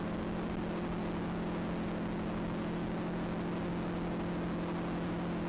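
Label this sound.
model aircraft motor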